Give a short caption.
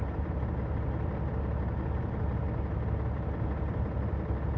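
Heavy truck's diesel engine idling steadily.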